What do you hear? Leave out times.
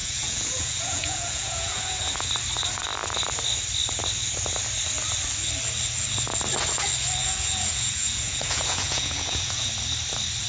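A chorus of insects trilling continuously: a fast, even, high-pitched pulsing.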